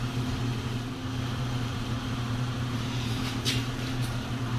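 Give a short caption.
Steady low machine hum, with a few light clicks and taps of a metal plate and clamp being set up on a granite surface plate.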